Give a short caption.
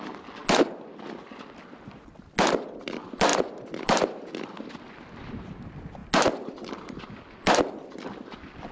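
AR-15-style semi-automatic rifle fired shot by shot at an uneven pace, about seventeen single shots, some in quick pairs, each with a short ring-out.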